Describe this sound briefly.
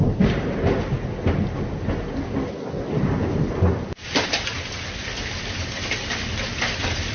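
Thunderstorm.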